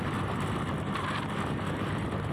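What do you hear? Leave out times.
Steady wind rush and road and engine noise heard from a vehicle moving along a road, with wind buffeting the microphone.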